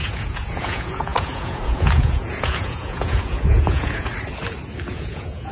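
A steady, high-pitched drone from an insect chorus in the summer woods. It is broken by a few faint clicks and two low bumps about one and a half and three and a half seconds in.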